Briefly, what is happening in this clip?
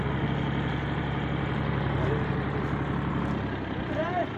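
John Deere 5050D tractor's diesel engine running hard under load, pulling a trailer up a muddy slope with the front end lifting.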